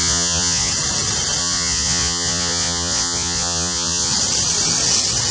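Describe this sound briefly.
Automatic rollover car wash running, its rotating brushes scrubbing a car under water spray: a steady rush of spray and brush noise.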